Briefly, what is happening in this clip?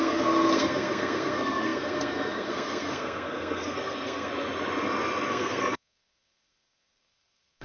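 Road traffic and engine noise heard from inside a moving car's cabin: a steady drone with a few held engine tones.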